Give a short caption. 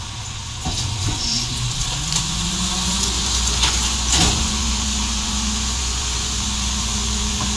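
Mack MR garbage truck's Caterpillar diesel idling, with sharp knocks as trash carts are banged against the McNeilus rear loader's hopper.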